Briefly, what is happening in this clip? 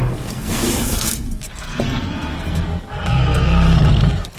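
Deep, low rumbling in four surges.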